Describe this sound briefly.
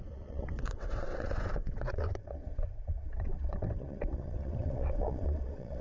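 Underwater sound of a scuba diver breathing through a regulator, muffled by the camera housing, over a steady low rumble.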